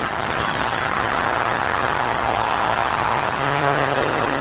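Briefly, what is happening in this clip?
Steady jet engine noise from an airliner on the runway.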